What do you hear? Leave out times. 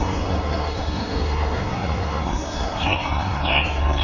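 Small birds calling in short scattered chirps and trills over a steady outdoor hiss.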